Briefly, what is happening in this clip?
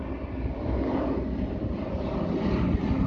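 Light propeller plane taking off and climbing overhead.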